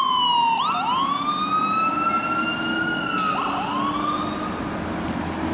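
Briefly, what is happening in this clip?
Emergency-vehicle sirens. A fire-rescue ambulance's siren wails up and down.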